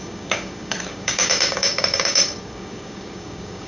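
Measuring spoon clinking against glass as cinnamon is scooped from a spice jar and tipped into the mixing bowl. A few separate light clicks come first, then a quick run of small ringing taps lasting about a second.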